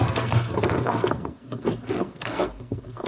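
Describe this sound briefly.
Wires and plastic connectors of a Subaru engine wiring harness rustling and clicking as they are handled and pulled apart, in irregular bursts with sharp clicks.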